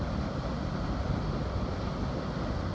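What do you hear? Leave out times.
Heavy flow of water rushing and churning through a concrete dam spillway channel, a steady, unbroken rush of white water.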